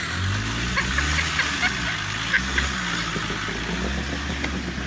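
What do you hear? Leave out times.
Land Rover Discovery engine working under load as the 4x4 climbs a steep muddy bank.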